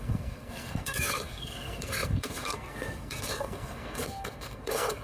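Steel spatula scraping and clinking against a steel kadai while stirring semolina just added to hot ghee; a string of separate scrapes and clinks.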